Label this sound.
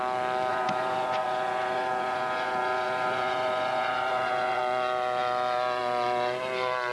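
model airplane engine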